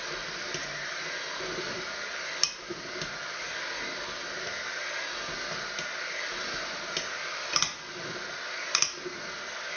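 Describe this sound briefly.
Electric hand mixer switched on and running steadily, its beaters whisking a thick batter in a stainless steel bowl.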